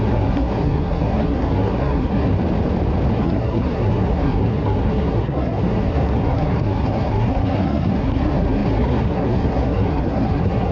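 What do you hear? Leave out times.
Steady wind rush and road noise on a camera mounted low on a Harley-Davidson motorcycle cruising down the road, with the engine running underneath at a constant speed. No changes in pace or pitch.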